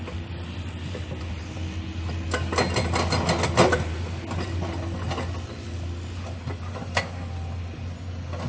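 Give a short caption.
Komatsu PC210-10 hydraulic excavator's diesel engine running under work, with a steady low hum.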